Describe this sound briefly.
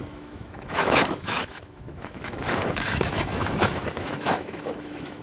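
Skis hissing and scraping across snow through a series of turns, the noise surging with each turn.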